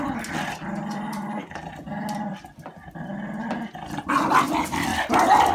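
Cockalier puppies growling in rough play as they wrestle, in a string of steady growls. The growling grows louder about four and a half seconds in.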